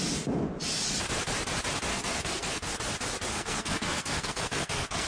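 Aerosol can of spray glue hissing as it sprays. After about a second the hiss turns into a fast, even sputter of roughly six pulses a second.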